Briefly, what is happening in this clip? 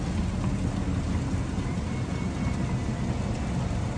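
Single-engine propeller airplane's piston engine and propeller heard from inside the cockpit with wind noise, running steadily at reduced power on final approach.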